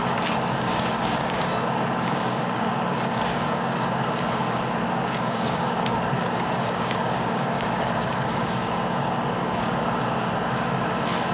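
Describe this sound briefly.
Steady hum of a small electric motor in the airbrush setup.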